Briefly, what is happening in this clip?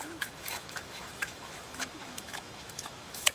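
Crunching and chewing of a raw carrot: irregular sharp crunches, with faint chewing between them.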